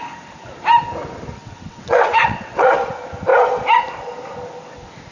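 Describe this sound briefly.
A dog barking in short bouts of three or four loud barks.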